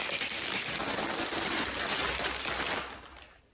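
Clear plastic packaging bag crinkling and rustling as a jacket is pulled out of it, dying away near the end.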